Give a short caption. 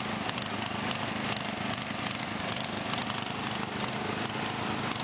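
Two Sears Craftsman lawn tractor engines running steadily at once: a 12 hp Tecumseh OHV and an 11 hp Briggs & Stratton, their sounds blending into one even, unchanging drone.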